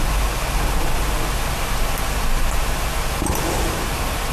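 A few faint computer mouse clicks, spread out and irregular, over a steady low room hum.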